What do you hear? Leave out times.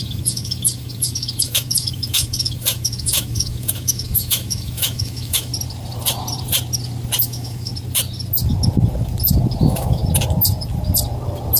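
Squirrel sounds.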